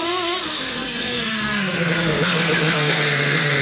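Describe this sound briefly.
Thunder Tiger EK4 S2 nitro RC monster truck's Pro 70BX glow engine revving up and running steadily at high revs.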